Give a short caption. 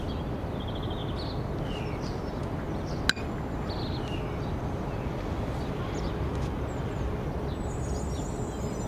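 Outdoor city ambience: a steady low rumble of distant city noise, with small birds chirping here and there.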